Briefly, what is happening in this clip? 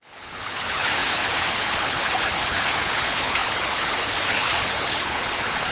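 Steady night chorus of insects, a continuous high-pitched drone over an even hiss.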